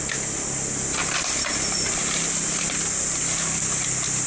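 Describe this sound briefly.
Bamboo culm being chopped: irregular sharp strikes, about fifteen, some in quick pairs, over a steady high insect buzz.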